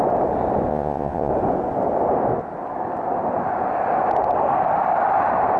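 Muffled wind rush on an action camera while cycling, a steady rumbling roar; the deepest rumble drops away about two seconds in, and a few faint clicks come near the end.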